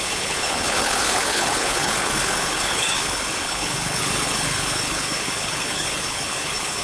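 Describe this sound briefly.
Road traffic.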